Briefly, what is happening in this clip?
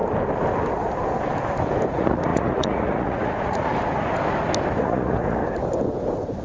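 Wind rushing over the camera's microphone while skiing downhill, mixed with skis running over snow.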